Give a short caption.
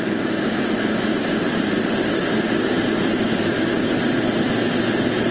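Jet engines of a Boeing 787 airliner running steadily, a continuous rush with steady whining tones.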